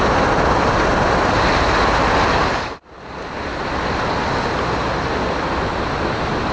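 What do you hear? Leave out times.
Sea surf washing against a rocky shore, mixed with wind on the microphone.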